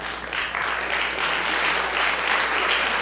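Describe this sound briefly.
Congregation applauding.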